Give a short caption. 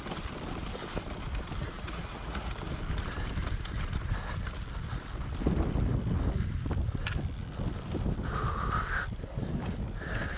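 Enduro dirt bike's engine running at low revs at riding pace, with wind buffeting the microphone.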